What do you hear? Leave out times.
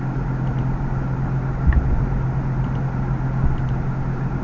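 A steady low hum with an uneven low rumble underneath, swelling and fading.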